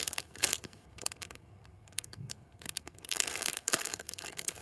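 Clear plastic bag crinkling as a foam croissant squishy is squeezed inside it. The crackling comes in bunches, heavy in the first second and again about three seconds in, with only light rustling between.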